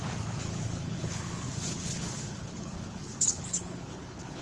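Baby long-tailed macaque giving two short, high-pitched squeals close together about three seconds in, over a steady background rumble.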